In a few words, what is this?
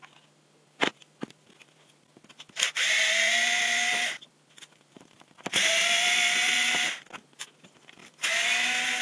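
electric screwdriver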